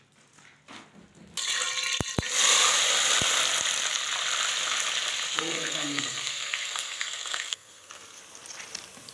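Sliced onions hitting hot oil in a steel pot over a wood fire: a sudden loud sizzle about one and a half seconds in, with a couple of sharp clicks as it starts. The sizzle runs on strongly, then drops to a quieter frying sound near the end.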